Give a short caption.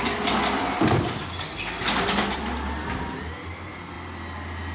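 Natural-gas Peterbilt 320 automated side-loader garbage truck at work.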